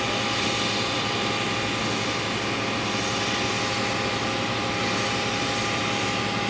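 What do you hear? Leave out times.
Steady jet turbine noise at an airport apron: an even rushing roar with a constant high whine, unchanging throughout.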